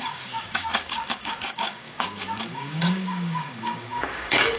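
Kitchen knife chopping parsley on a wooden cutting board: a quick run of chops, several a second, for about two seconds, then a few slower ones, and a louder knock about four and a half seconds in.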